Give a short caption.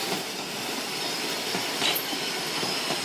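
Narrow-gauge passenger cars rolling past behind a small steam locomotive.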